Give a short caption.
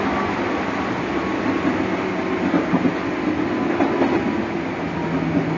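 Running sound inside motor car MoHa 205-270 of an ex-JR Musashino Line 205 series electric train: a steady whine from the traction motors and gearing over wheel and rail noise.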